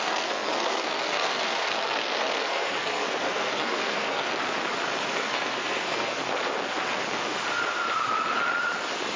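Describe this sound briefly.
1980 Ford Fiesta SuperSport driven hard around a race circuit, heard from a camera mounted low outside the car: a steady rush of wind and road noise over the engine.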